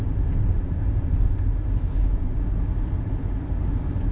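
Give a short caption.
Car driving along an expressway: a steady low rumble of road and engine noise with no distinct events.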